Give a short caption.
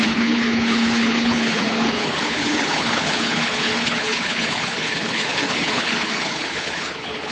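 Engine running steadily.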